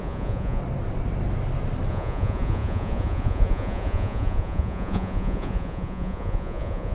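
Busy city street traffic: the engines of passing road vehicles running with a steady low rumble, with a few short clicks in the last couple of seconds.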